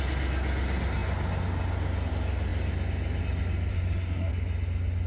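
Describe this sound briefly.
Mixed freight train rolling past on the rails: a loud, steady low rumble of wheels and cars.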